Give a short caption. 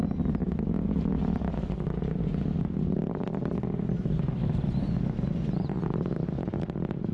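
Ariane 5 rocket during ascent: a steady low rumble with crackling.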